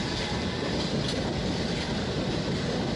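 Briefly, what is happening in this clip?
London Underground S Stock train pulling out of the platform.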